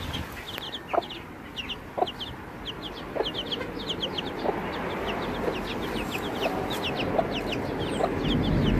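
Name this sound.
chicks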